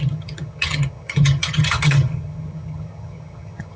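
Computer keyboard keys clicking as someone types a short run of characters. The keystrokes come in a quick burst through the first two seconds or so, then stop.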